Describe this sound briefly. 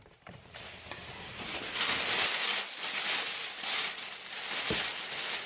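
Plastic shopping bag and plastic mailer bag rustling and crinkling as clothes are pulled out of them.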